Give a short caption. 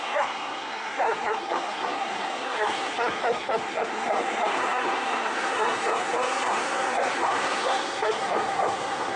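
A dog barking in quick, irregular strings of short barks and yips, over a steady rushing noise.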